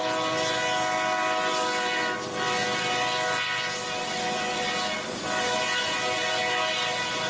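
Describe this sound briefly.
A KCS freight locomotive's multi-chime air horn sounding a chord in a series of long blasts with brief breaks between them, over the steady rumble and clatter of the train.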